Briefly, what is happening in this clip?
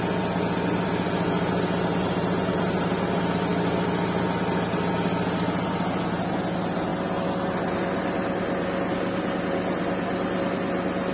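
A Suzuki K6A 660cc three-cylinder engine, swapped into a Suzuki Mehran, idling steadily soon after a cold start. It runs smoothly, with no vibration: a glass of water stands on it undisturbed.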